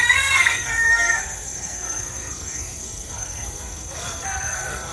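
A rooster crowing, one loud crow at the start and a fainter call about four seconds in.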